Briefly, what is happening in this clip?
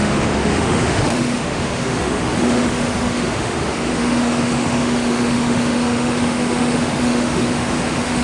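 ParkZone T-28 Trojan RC plane's electric motor and propeller humming in flight, under a steady rush of wind over the belly-mounted camera's microphone.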